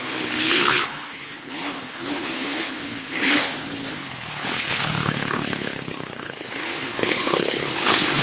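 Small dirt bike engine revving, the throttle blipped repeatedly so the pitch rises and falls again and again.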